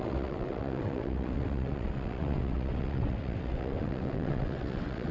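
Heavy ocean surf washing and churning over a rock ledge in a steady roar of white water, with wind rumbling on the microphone.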